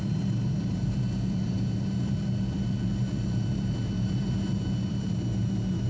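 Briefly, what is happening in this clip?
Yak-42D's Lotarev D-36 turbofan heard loud from inside the cabin beside the engine.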